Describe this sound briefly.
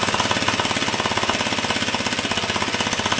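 3D-printed plastic compressed air engine running with a propeller, a fast chatter of exhaust puffs and clicks. It slowly winds down.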